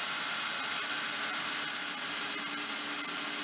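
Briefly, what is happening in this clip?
Electric drill mounted in a drill-press stand, drilling a quarter-inch pilot hole in black steel pipe.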